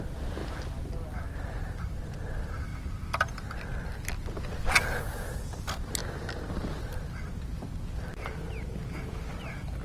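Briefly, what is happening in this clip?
Spinning reel being wound to retrieve a cast lure, with light handling clicks over a low wind rumble on the microphone.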